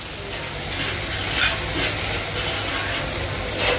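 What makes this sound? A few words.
sizzling hot plate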